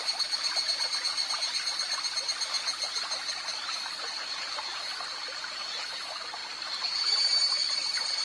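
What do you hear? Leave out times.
Higurashi evening cicadas (Tanna japonensis) calling over the steady babbling of a shallow forest stream.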